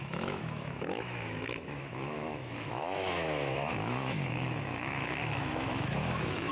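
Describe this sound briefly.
Off-road dirt bike engine revving, its pitch rising and falling as the rider works the throttle and shifts on a dirt cross-country track.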